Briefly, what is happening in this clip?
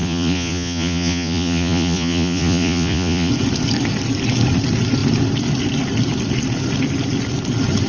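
Flour-coated chicken pieces deep-frying in hot oil: a steady sizzle with fine crackling.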